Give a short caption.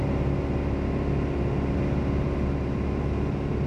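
Piper Cherokee 180's four-cylinder Lycoming O-360 engine and propeller running steadily, heard from inside the cockpit.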